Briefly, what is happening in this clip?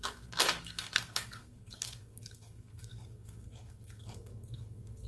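Crunching and chewing of crisp chips.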